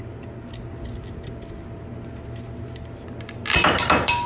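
Handheld multi-angle miter shears biting through a protruding wooden Domino tenon to trim it flush: faint ticks of handling, then a quick run of loud, sharp crunching snaps near the end as the blade cuts through.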